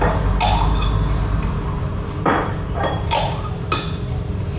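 A steel spoon clinking against a glass bowl and clay kulhad cups as thick kulfi mixture is spooned out, several light, irregularly spaced clinks.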